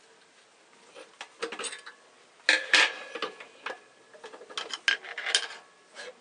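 Irregular metal clicks, clanks and short scrapes of a socket tool and the steel fork cap being worked onto a Yamaha NMAX front fork tube against its spring, with the loudest knocks about three seconds in and again a little after five seconds.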